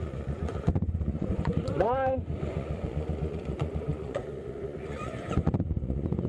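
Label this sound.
motorcycle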